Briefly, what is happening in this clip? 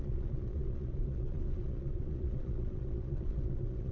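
Harley-Davidson V-twin motorcycle engine idling steadily in stopped traffic, a continuous low rumble.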